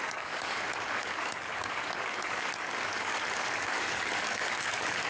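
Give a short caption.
Audience applauding.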